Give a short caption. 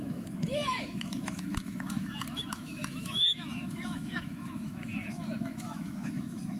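Sound of an outdoor mini-football match: players' indistinct shouts and calls over a steady low background rumble, with scattered sharp knocks of the ball being kicked.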